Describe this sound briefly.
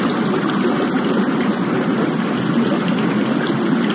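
Steady rain sound: an even, continuous rushing of water with no breaks or changes in level.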